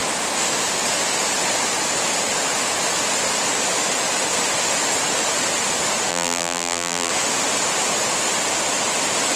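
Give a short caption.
Waterfall rushing and splashing over mossy boulders, a steady roar of falling water.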